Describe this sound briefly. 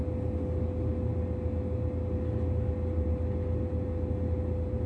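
Steady machinery hum: a constant low rumble with a single steady mid-pitched tone above it.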